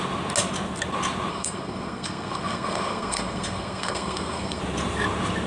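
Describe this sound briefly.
Lego bricks being handled and pressed together: a few sharp, scattered plastic clicks.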